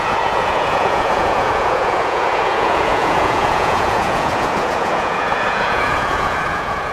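Freight wagons rolling past at speed, a steady loud rush of wheels on rails with clickety-clack over the joints, fading about six and a half seconds in as the last wagon passes.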